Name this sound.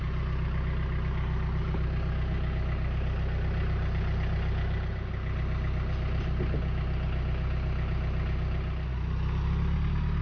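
tractor engine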